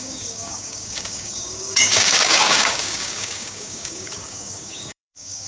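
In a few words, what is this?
dry leaves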